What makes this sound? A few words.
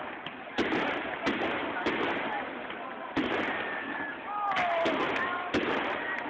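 fireworks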